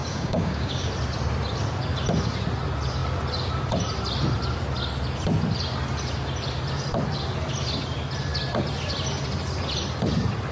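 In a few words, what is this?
mallet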